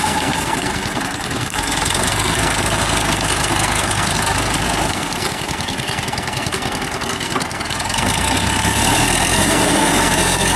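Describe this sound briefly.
TAFE 5900 DI tractor's diesel engine running steadily while driving a rear rotary tiller through wet paddy mud.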